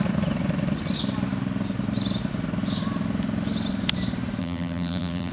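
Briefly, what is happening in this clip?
Small 50 cc chopper minibike engine running as the bike rides off, its pitch rising and falling with the throttle.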